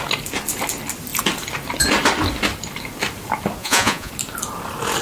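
Soft, faint chewing of a flaky puff pastry with pecans: irregular small crunches and mouth clicks. Near the end comes a sip of tea from a cup.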